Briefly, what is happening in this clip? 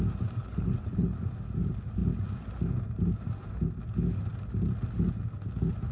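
Gusty tropical-storm wind and driving rain, with the wind rumbling and buffeting hard on the microphone.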